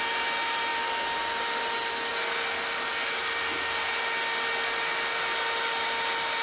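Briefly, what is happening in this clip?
Electric router in a homemade router table running steadily with a high whine while a pine board is fed across the cutter.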